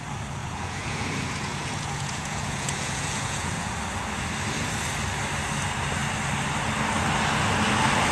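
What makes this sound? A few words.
sprinkler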